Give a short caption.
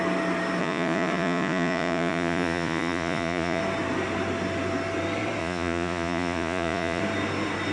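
Shark Navigator upright vacuum cleaner running steadily as it is pushed back and forth over thick carpet: a constant rushing of air with a steady motor whine.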